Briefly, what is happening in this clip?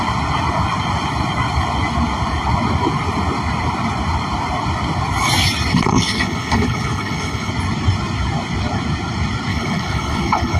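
Outdoor street ambience: a steady wash of traffic noise and distant voices.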